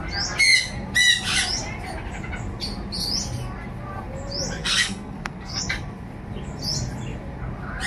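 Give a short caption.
Birds calling: a steady run of short rising chirps.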